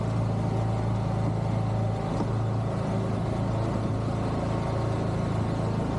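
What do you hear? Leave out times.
Engine of a Wilcraft amphibious vehicle running steadily with a strong low hum, heard from on board as the craft drives into the water and through thin ice.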